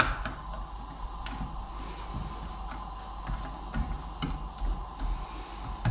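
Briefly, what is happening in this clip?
A metal fork tapping and scraping against a nonstick frying pan while stirring a thin egg batter: scattered sharp clicks.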